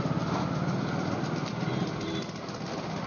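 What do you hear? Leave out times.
A small engine running steadily, with an even low rumble.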